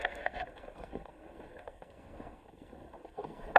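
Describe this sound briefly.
Footsteps crunching through snow and trampled larch branches.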